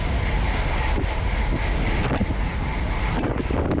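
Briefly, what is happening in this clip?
Wind buffeting a GoPro Hero 11's microphone at speed on a fast descent, a loud, steady rumble.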